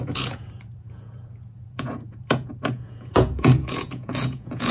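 Irregular metallic clicks and taps of a socket ratchet and Torx screws being loosened and twisted out of a pump's cover: a few clicks at the start, a quieter second or so, then a quick run of clicks from about two seconds in.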